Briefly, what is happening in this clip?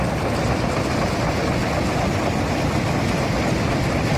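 A belt-driven John Deere threshing machine running, a dense steady mechanical noise from its belts, pulleys and shaking parts as it threshes grain.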